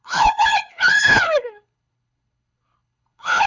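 A woman's loud, wordless cries of shock: two drawn-out cries close together, the second sliding down in pitch. Another vocal outburst starts near the end.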